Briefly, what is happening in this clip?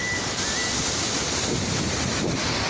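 Floodwater rushing steadily out through the Sardar Sarovar Dam's open spillway gates.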